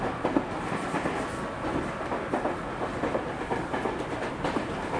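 Fujikyu 6000 series electric train, a converted JR East 205 series, running along the line, with a steady rumble of wheels on rail and irregular clacks over the rail joints.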